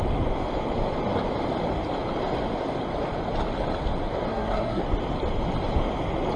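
Choppy sea washing against the rocks in a steady rush, with some wind noise on the microphone.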